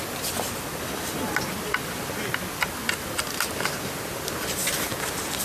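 A few small, sharp plastic clicks and taps, five or six spread over two seconds with the sharpest near the middle, as a USB cable plug and a power bank are handled to connect a heated vest, over a steady low background noise.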